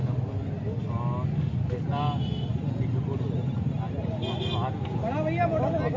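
Scattered voices of people crowded around an interview, short bits of talk over a steady low rumble, with talk growing busier near the end.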